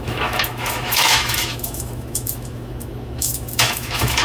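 Costume jewelry clinking and rattling as pieces are picked through by hand. There is one louder clatter about half a second in, then a run of small clicks and rattles near the end.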